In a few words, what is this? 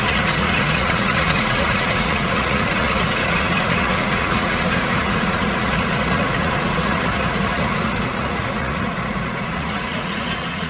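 engine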